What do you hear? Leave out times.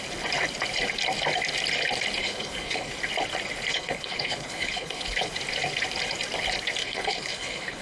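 Water splashing and gurgling from canoe paddle strokes and the hull moving through the water.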